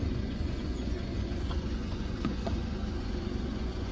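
Steady low hum of a 2022 BMW X3 idling, with the electric driver's seat motor running as the seat switch is worked and a few faint clicks. The seat is moving again now that its 30 amp fuse F53 is back in.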